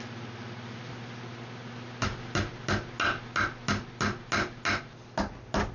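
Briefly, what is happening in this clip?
Hammer driving small nails into the wooden end bars of a Langstroth beehive frame.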